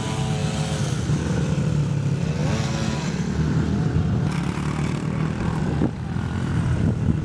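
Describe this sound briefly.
Small motocross dirt bike engines running and revving on a dirt track, their pitch repeatedly rising and falling.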